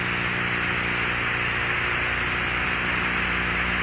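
Steady hiss with a low electrical hum underneath: the background noise of an open radio channel on the broadcast audio.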